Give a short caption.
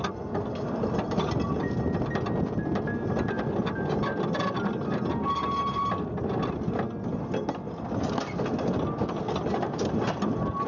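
A 2 ft narrow gauge tramway train running along the track, heard from on board the open carriage.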